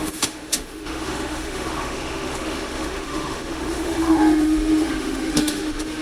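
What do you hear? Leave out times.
Diesel engine of a Branson compact tractor running steadily at working revs while it works a loader grapple, with a couple of sharp knocks.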